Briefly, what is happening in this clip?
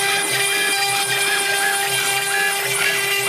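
CNC router spindle running and milling a relief into a wooden board: a steady, high drill-like whine over the hiss of cutting, with several held tones that shift and break off now and then as the machine moves.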